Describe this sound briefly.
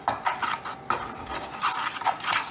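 Metal mixing tool stirring frosting in a metal muffin tin, with quick irregular clicks and scrapes as it knocks against the cup: red and blue food colouring being mixed into vanilla frosting to make purple.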